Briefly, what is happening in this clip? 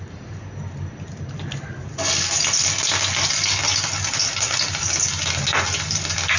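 Garlic cloves hitting hot oil in a non-stick kadai.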